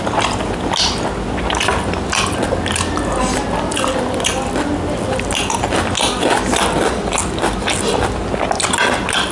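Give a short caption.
Close-miked chewing of fried fish eaten by hand, with many sharp, irregular crunches and mouth clicks.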